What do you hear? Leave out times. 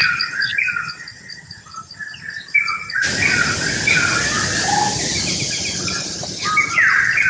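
Wild birds chirping in many short, falling calls over a steady high insect trill.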